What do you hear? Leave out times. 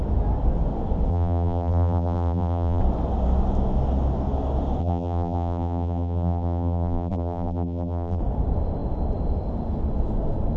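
Steady rumble of road traffic from the freeway overhead and the minibus taxis around, an even noise heaviest in the low end with no distinct events.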